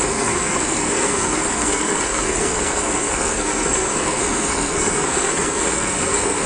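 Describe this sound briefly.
Electric-motor-driven centrifugal pumps running steadily: a continuous even machine hum with a strong high-pitched hiss.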